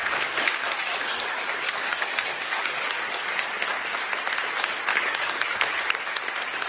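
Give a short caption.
Audience applauding steadily, many people clapping at once.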